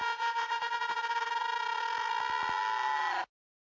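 The closing sound of the track: a steady, horn-like tone of several pitches held together over a fast run of clicks that speeds up. It cuts off suddenly about three and a half seconds in.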